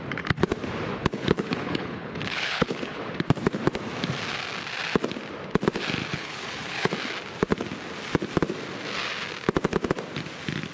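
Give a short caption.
Professional aerial fireworks going off in quick succession, with a steady run of sharp bangs from bursting shells and cakes.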